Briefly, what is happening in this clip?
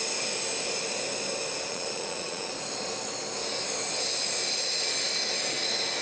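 Pressurised nitrogen gas hissing out of the opened vent valve on a liquid nitrogen supply dewar, a steady hiss with faint high whistling tones that slowly fades as the dewar's pressure is released to stop the transfer.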